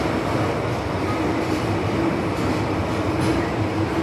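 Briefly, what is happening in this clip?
MTR M-Train metro car running through a tunnel, heard from inside the car: a steady rumble of wheels on rail with a droning howl from the traction equipment.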